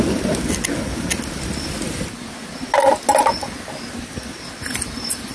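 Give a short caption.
Metal cookware clinking: a bowl or lid knocked against a pot a few times.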